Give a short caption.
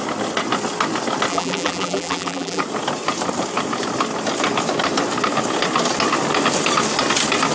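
The front driveline of a 2000 Yamaha Big Bear 400 ATV clattering with rapid, irregular knocks while it spins freely, over the engine running. This is a knock the owner finds only when the driveline is not under load; he has ruled out the U-joints, the ring gear teeth and the diff fluid.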